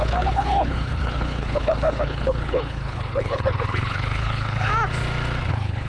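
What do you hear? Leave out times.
Yamaha Sniper underbone motorcycle running as it is ridden off-road, with a heavy low rumble of wind on the helmet-mounted microphone.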